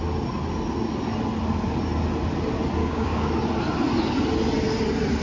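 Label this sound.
train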